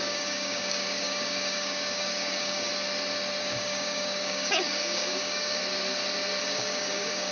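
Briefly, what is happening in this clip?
Hot air rework gun blowing a steady hiss with a faint steady whine, heating the rod-tip eyelet to melt its glue, which is not melting well.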